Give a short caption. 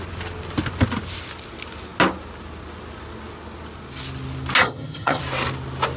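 Beehive lids and wooden covers being lifted off and set down: a handful of sharp knocks and clunks.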